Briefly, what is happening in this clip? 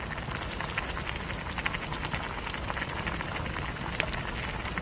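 Broth boiling in a metal wok over a wood fire: a steady bubbling hiss with many small, quick pops and crackles.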